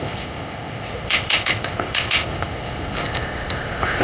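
Fingertips patting moisturizer onto the face: a quick run of about six light slaps about a second in, then a couple of faint ones.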